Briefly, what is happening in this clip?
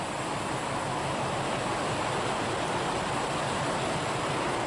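Semi-truck diesel engine running as the tractor-trailer backs slowly into a parking space: a steady, even noise with a faint low hum underneath.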